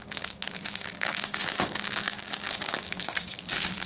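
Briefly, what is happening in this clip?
Crinkly plastic wrapper of an Oreo biscuit pack being handled and torn open, rustling and crackling continuously.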